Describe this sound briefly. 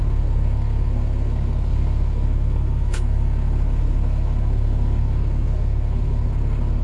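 Semi-truck's diesel engine idling steadily, heard from inside the cab.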